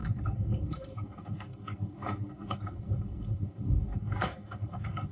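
Computer keyboard typing: faint key clicks at an irregular pace, with one louder keystroke about four and a half seconds in.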